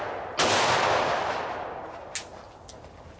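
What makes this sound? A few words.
gunshot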